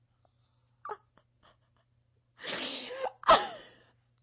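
A woman's exaggerated, breathy mock sobbing: three loud sobs in the second half, the middle one with the voice sliding down in pitch.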